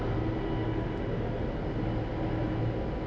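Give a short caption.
Idling bus: a steady mechanical drone with a low hum and a faint high whine.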